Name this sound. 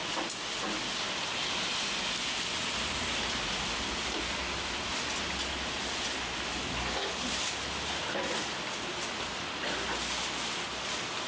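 ambience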